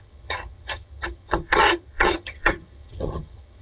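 A knife cutting and scraping through slimy penis fish (spoon worm) flesh on a wooden cutting board. It makes a run of separate rasping strokes, with three sharp knocks of the blade on the board in the middle.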